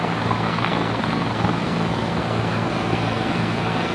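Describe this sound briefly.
Two Bell utility helicopters, one a UH-1 Huey, hovering with a rescuer on a hoist line. The rotors beat fast and evenly over a steady low drone, with no change in level.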